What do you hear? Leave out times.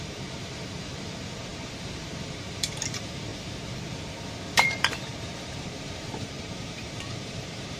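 Kitchen handling sounds: a few sharp clinks of glass sauce bottles and caps against a ceramic dish while raw chicken wings are being seasoned, two of them ringing briefly, over a steady background hum.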